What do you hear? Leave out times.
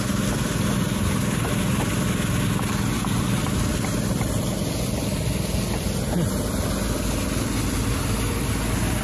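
Several small portable engine-driven water pumps running steadily together, dewatering a cofferdam, with their discharge water gushing and splashing.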